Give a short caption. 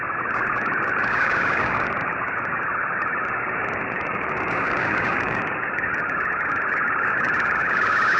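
Shortwave MFSK picture transmission from the Shortwave Radiogram broadcast, heard through an Icom IC-R8600 receiver in AM mode: a rapidly warbling data tone over steady shortwave hiss, swelling slightly in strength a few times as an image is sent.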